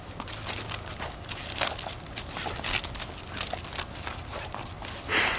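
Scattered scuffs, clicks and crinkles of shoes and a husky puppy's paws scrabbling on asphalt strewn with dry leaves as the dog jumps around the person. Near the end comes a louder short sound that falls in pitch.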